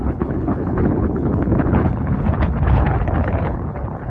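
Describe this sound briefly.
Strong wind buffeting the microphone, a loud rushing that rises and falls in gusts.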